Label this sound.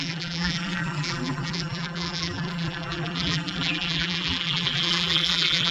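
insects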